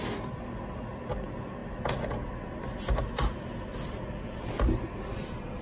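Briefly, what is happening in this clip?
Hard plastic clicks and knocks as a Bruder toy Mercedes-Benz Sprinter van is handled and a black plastic part is pressed onto its front grille. About six separate sharp clicks, spread out.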